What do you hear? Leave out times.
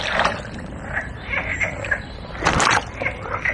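Frogs croaking, short calls in an irregular series.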